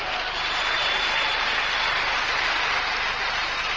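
Congregation applauding: a dense, even clatter of many hands that swells in the first second and eases off near the end.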